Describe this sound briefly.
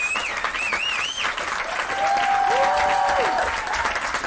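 Crowd applauding.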